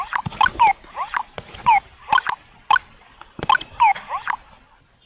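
A series of short squeaky chirps from a small animal, each falling in pitch, about two a second, with sharp clicks among them.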